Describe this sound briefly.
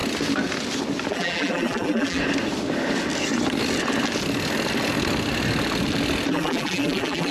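Mountain bike rolling along a dirt singletrack: a steady rumble of knobby tyres on packed dirt.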